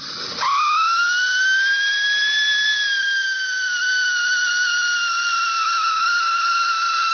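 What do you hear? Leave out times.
Red Giant siren fountain firework: the fuse fizzes and crackles.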